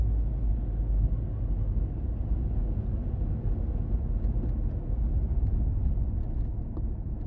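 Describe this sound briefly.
Trabant 601 driving, heard from inside the cabin: its two-stroke two-cylinder engine running steadily under road and tyre noise. The car has a rattle somewhere ('irgendwas klappert'), which the owner suspects may be a wheel bearing.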